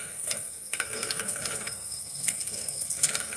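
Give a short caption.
Water running from a tap into a sink, splashing, with small knocks and clinks throughout.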